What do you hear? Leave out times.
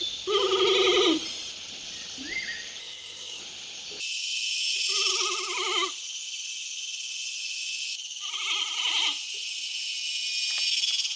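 Giant panda bleating.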